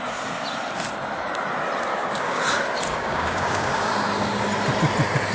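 Road traffic passing on the street: a steady tyre and engine noise that grows a little louder, with a low engine hum joining past the middle. Near the end come a few short, low pulses, about five in a second.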